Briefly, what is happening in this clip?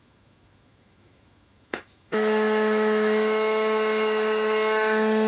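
Bass tagelharpa horsehair string bowed.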